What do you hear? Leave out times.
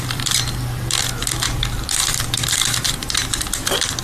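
Stickerless plastic 3x3 speed cube being turned by hand while it is solved: a dense, irregular run of quick plastic clicks and clacks as the layers snap round, over a faint low hum.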